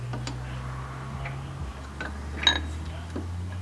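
Light metallic clicks and knocks as the steel lathe chuck is worked by hand on the spindle with a bar, with one sharper clink about two-thirds of the way through, over a steady low hum.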